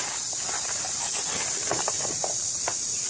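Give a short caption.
Hands crushing and crumbling blocks of white gym chalk in loose chalk powder: a run of soft crunches and crackles over a steady high hiss.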